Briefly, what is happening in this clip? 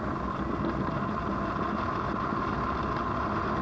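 Steady rush of airflow buffeting the microphone of a camera mounted on a hang glider in flight, an even rumbling noise with a faint steady hum in it.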